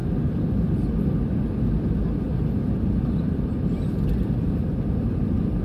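Jet airliner's engines and wheels giving a steady low rumble inside the cabin as the plane rolls along the ground.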